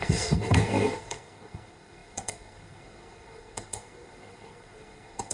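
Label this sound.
computer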